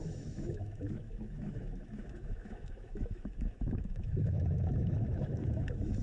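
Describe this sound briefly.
Muffled underwater ambience picked up by a submerged camera: a steady water rush, with three louder low surges, each followed shortly by a brief hiss.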